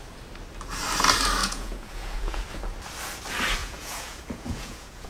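Sheer curtain being drawn: the fabric swishes and rustles in three short bursts, near the start, just under one and a half seconds in and about three and a half seconds in.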